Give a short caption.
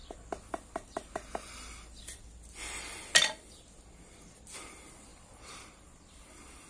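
Light hard clicks and knocks of a wooden hand-drill fireboard being handled against a tile floor: a quick run of about a dozen small taps.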